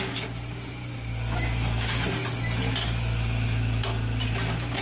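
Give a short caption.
Backhoe loader's diesel engine running at a steady low hum, with many scattered clanks and knocks from the bucket and digging arm working in the trench.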